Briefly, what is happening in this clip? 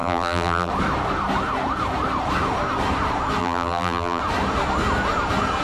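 A siren yelping.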